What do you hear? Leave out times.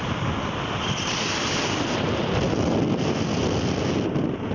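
Wind buffeting the microphone of a moving vehicle, mixed with road and engine noise, as a steady, gusting rush.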